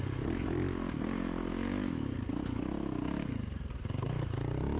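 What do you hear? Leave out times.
Yamaha dirt bike engine running hard on a woods trail, its pitch rising and falling constantly as the throttle is worked through the turns, with no let-up.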